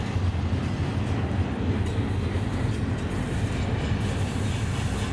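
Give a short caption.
Double-stack intermodal well cars rolling past at close range. A steady heavy rumble is overlaid with the clicking of wheels over the track.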